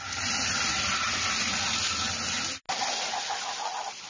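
A thin jet of water spraying onto a TV circuit board, a steady hiss of spray and splashing. It breaks off for a split second near three seconds in, then carries on.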